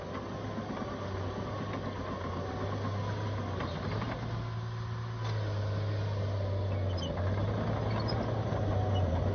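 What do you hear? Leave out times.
A John Deere 750J crawler dozer's diesel engine running while the machine drives on its tracks.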